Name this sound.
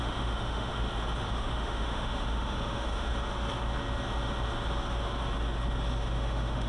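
machine hum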